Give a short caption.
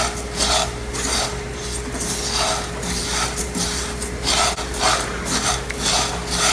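A spatula stirring and scraping a dry farofa of cassava flour, nuts and prunes around a frying pan. The strokes are irregular and gritty, rasping, while the flour toasts.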